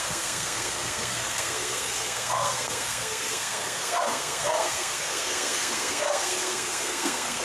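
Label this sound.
dog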